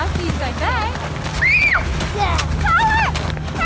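Young children's high-pitched squeals and cries, about half a dozen short arching calls, the loudest about 1.5 s in.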